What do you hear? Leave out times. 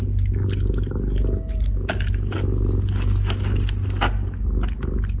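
Cat eating dry kibble with its head inside a plastic cone collar: many irregular sharp crunches over a steady low purring rumble.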